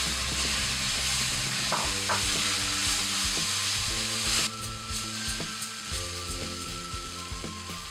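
Wet tomato and green-chili purée sizzling in hot oil and fried onion-garlic masala in a non-stick wok, stirred with a wooden spatula. The loud sizzle drops away suddenly about four and a half seconds in, leaving the scrape and tap of the spatula in the pan.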